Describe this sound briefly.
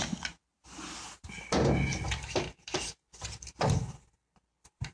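Irregular knocks, thunks and scrapes of a media air filter and the furnace's sheet-metal filter rack being handled.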